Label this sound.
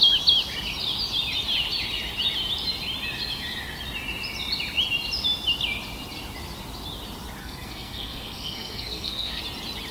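bear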